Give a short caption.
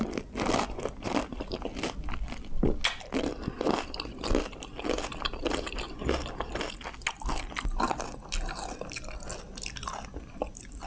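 A golgappa (pani puri), its crisp fried shell filled and dipped in spiced water, being crunched and chewed whole in the mouth. Irregular crisp crunches with wet chewing run throughout.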